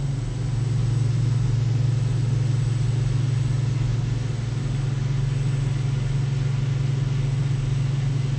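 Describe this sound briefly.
A CNC milling machine cutting Monel K500 with a 1/2-inch Harvi III end mill at 1375 rpm under flood coolant. Coolant spray makes a steady hiss, and a low cutting hum steps up and down in pitch several times. The machinist judges the cut to be sounding perfect.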